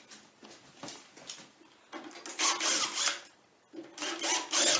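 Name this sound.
drill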